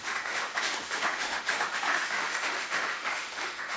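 Audience applause: many people clapping at once in a steady patter that eases off near the end.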